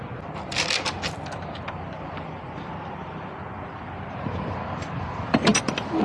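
Metal clanking and clicking of a semi-trailer's rear swing-door lock handle being grabbed near the end, after a few sharp footsteps or taps about half a second in, over a steady low rumble from the idling truck.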